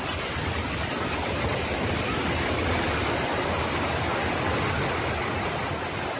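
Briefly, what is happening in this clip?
Multi-storey apartment building collapsing in an earthquake: a thud.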